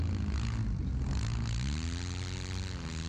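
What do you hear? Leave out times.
Demolition derby car's engine running through short open upright exhaust stacks, heard close from right over the engine bay, loud and rumbling, revving up and down several times as the car manoeuvres.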